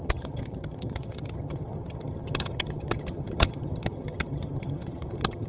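Campfire crackling with sharp, irregular pops, the loudest a little past the middle, over a steady low rumble of wind.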